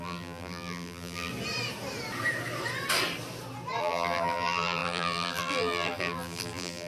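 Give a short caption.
Children's voices chattering and calling out in a busy hall, over a steady low hum.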